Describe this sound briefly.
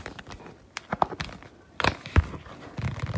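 Rapid fingernail tapping and scratching on a small flat printed object.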